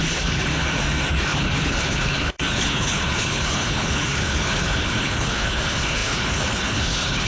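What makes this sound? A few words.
machine noise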